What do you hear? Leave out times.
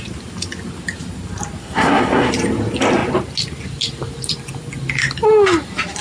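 Children eating: chewing, with scattered clicks of plastic spoons and forks against plates.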